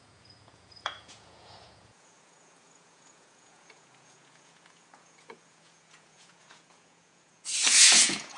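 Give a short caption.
Mostly faint.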